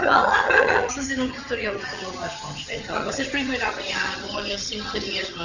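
People talking and chuckling, the voices fading near the end.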